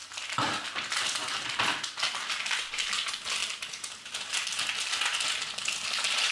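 Crinkling and rustling of a thin plastic blind-bag wrapper as it is cut open with scissors and pulled apart by hand, with a sharper crackle about half a second in.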